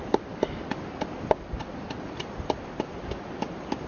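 Wooden pestle pounding in an earthenware mortar: steady, even knocks at about three strokes a second.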